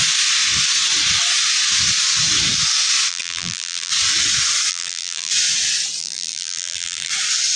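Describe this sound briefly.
Dosa batter sizzling as it is spread in circles over a hot, oiled cast-iron tava, with soft scrapes and knocks of the steel ladle underneath.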